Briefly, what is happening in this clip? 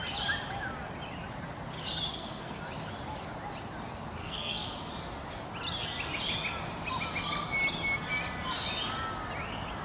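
Small birds chirping in the background: short high calls scattered throughout.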